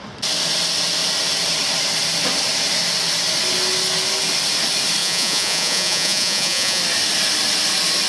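Steam hissing loudly and steadily from GER Y14 (LNER J15) steam locomotive No. 564, starting abruptly about half a second in.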